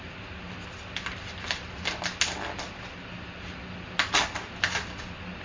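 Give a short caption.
Yellow paper envelope being torn open and crumpled by hand.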